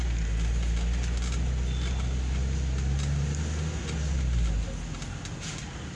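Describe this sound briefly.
Engine and road noise of a moving vehicle heard from on board.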